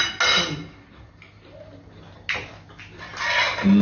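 Metal spoons knocking against ceramic plates at a meal: two sharp clinks about half a second apart, then quieter clatter and eating sounds later on, with a short low hum near the end.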